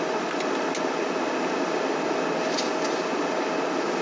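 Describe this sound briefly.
Steady hum of a car's cabin ventilation fan, with one faint steady tone in it. A few faint short clicks sound over it.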